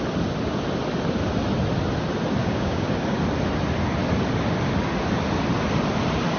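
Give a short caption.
Ocean surf: rows of waves breaking and washing up a sandy beach in a continuous rush of noise, swelling slightly now and then as a set breaks.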